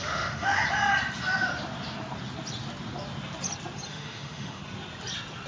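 A chicken clucking in the first two seconds, over a steady low background with scattered faint high ticks.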